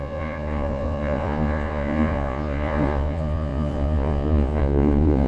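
Electric commuter train running on the track, heard from inside the front car: a steady rumble of wheels on rail with a faint steady hum, growing louder about four and a half seconds in.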